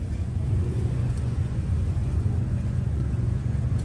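Steady low rumble of street traffic with general city-street noise.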